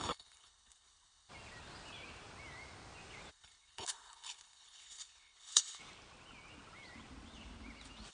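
A single sharp snap a little before five and a half seconds in, from tugging on a fishing lure and line snagged in the tree branches overhead, over faint songbird chirps.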